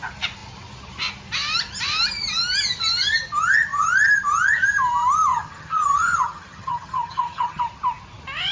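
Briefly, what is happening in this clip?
Black-throated laughingthrush singing loud, varied whistled phrases of quick rising and falling notes, in bursts with short pauses between them. One phrase is a run of even repeated notes.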